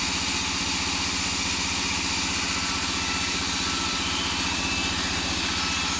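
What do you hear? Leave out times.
Large vertical bandsaw running steadily as teak boards are fed through it and ripped along their edges: a constant machine hum under a continuous hissing cutting noise.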